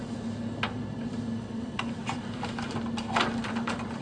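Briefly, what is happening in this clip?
Cables and small items being handled and moved about on a wooden tabletop.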